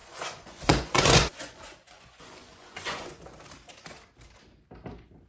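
Packaging being pulled off a full-length mirror as it is handled: rustling and scraping of cardboard and foam sheet, with a sharp knock about half a second in and the loudest scrape just after.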